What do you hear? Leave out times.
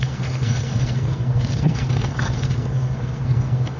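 Kitchen prep sounds.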